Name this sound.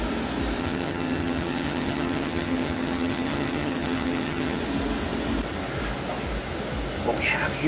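noise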